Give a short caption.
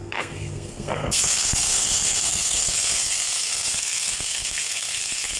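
Sliced red onions frying in hot oil in a frying pan.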